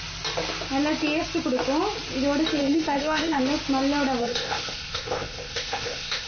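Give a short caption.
A metal spoon stirring onions and green chillies frying in an aluminium pot, with frequent clicks of the spoon against the pot over a steady sizzle.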